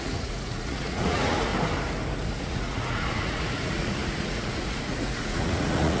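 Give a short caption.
Small sea waves washing in among shoreline rocks.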